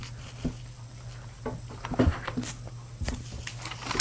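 Scattered light clicks and taps of small plastic Lego pieces being handled and searched through, over a steady low hum.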